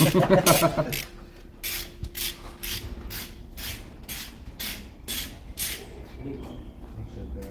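Hand socket ratchet being worked, a steady run of sharp clicks about three a second. A voice, perhaps a laugh, is heard briefly at the start.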